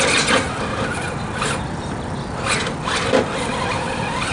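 Scale RC rock crawler's 1.9-inch JConcepts Scorpio tires scrabbling on rock as it climbs, a series of short, gritty scrapes, as the rear tire hops and drops.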